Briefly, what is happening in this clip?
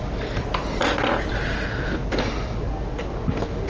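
Small metal laptop display hinges clinking and tapping as they are handled and put down, a few scattered light clicks.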